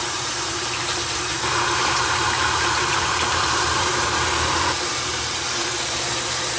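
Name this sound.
water tap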